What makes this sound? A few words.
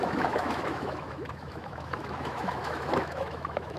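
sea waves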